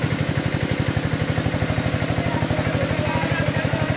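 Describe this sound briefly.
Engine-driven water pump running steadily, draining the pond; its engine gives an even, unbroken drone.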